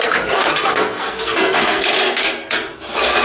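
Sheet-metal Jeep quarter panel being handled and shifted, with irregular scraping and rubbing of metal and a few sharp clanks.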